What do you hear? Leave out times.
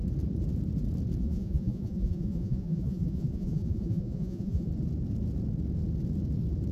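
Jet airliner's engines and wheels making a steady low rumble, heard inside the passenger cabin as the plane rolls along the runway.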